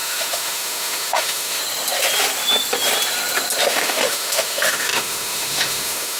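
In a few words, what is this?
clicks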